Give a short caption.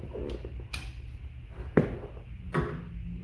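Metal-on-metal clinks and knocks of a hand wrench working on the bolt that holds a Craftsman 12-inch lathe's headstock.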